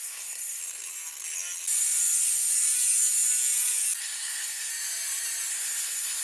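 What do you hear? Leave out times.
A quick series of power-tool clips cut one after another: a power drill whining as it drills, and an angle grinder cutting a steel frame tube.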